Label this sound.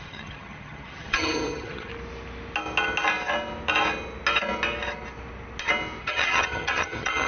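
MIG welder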